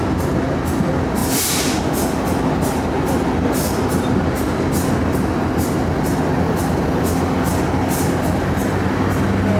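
BNSF diesel locomotive engines running steadily, with a regular light clicking about two to three times a second and a brief hiss about one and a half seconds in.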